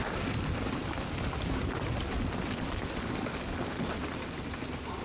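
Mountain bike rolling down a dirt trail: tyres crunching over loose dirt and small stones, with scattered clicks and rattles from the bike, growing quieter as it goes.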